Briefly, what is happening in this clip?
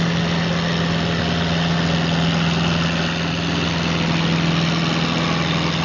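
Minneapolis-Moline farm tractor's engine running hard and steady under heavy load as it drags a tractor-pull sled down the track.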